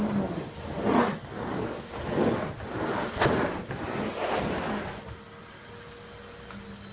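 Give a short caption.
Numatic Henry HVR200-12 620 W vacuum cleaner running on its high setting while its suction floor tool is pushed back and forth over carpet.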